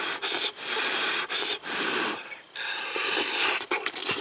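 A person's breathy mouth sounds over a spoonful of hot yukgaejang (spicy beef and vegetable soup): two short, loud puffs about a second apart, then softer breathing.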